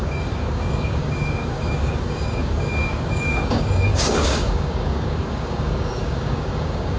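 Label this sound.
train doors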